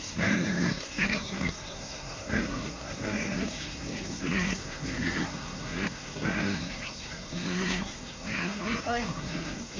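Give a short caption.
Dogs giving short, repeated vocal sounds in clusters, with pauses between them, while a puppy and an adult dog play-fight.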